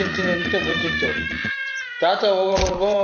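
A man narrating the story, his voice rising and falling strongly in pitch, with a short break about one and a half seconds in.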